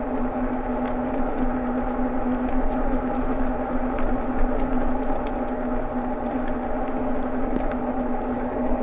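Eahora Juliet e-bike riding along a paved trail: a steady, even-pitched drone from the moving bike's motor and tyres, with wind rumbling on the microphone and a few faint ticks.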